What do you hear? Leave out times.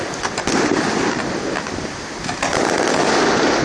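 Aerial firework shells bursting in a fireworks display.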